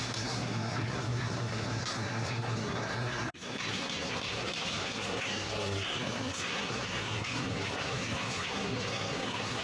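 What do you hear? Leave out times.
Power hammer forging a red-hot steel spindle billet held in tongs.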